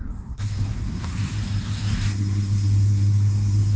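Portable camping gas stove burning under a pan of frying bread: a steady low burner hum with a sizzling hiss, setting in suddenly about half a second in.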